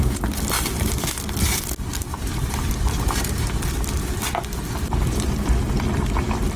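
Chicken broth boiling in a stainless steel pot on a stove, a steady bubbling hiss with scattered light clicks and taps as ingredients go in with chopsticks.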